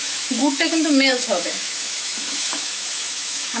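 Grated coconut and jaggery sizzling with a steady hiss in a non-stick pan while a wooden spatula scrapes and stirs it, the mixture cooking down for coconut sweets. A voice speaks briefly during the first two seconds, and there is a single sharp click around the three-quarter mark.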